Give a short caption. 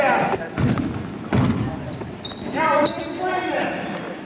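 Basketballs bouncing on a hardwood gym floor during a dribbling drill, with people talking over it throughout; a few sharper bounces stand out.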